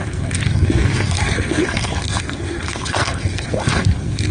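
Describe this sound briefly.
Small waves lapping and sloshing at the reservoir's edge, an uneven low rumble with a few faint ticks.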